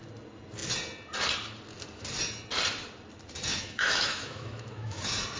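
Granulated sugar spooned from a plastic bowl into a steel mixer-grinder jar over broken Oreo biscuits: a run of short pours and spoon scrapes, roughly one every half second to a second.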